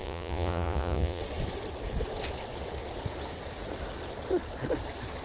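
Sea water lapping and churning against the rocks of a breakwater in a steady rush, with a low rumble of wind on the microphone. A single sharp click about halfway through.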